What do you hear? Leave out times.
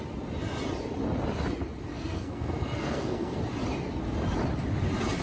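Double-stack intermodal freight train's well cars rolling past close by: a steady rumble of steel wheels on rail, broken by repeated clicks as the wheels cross rail joints.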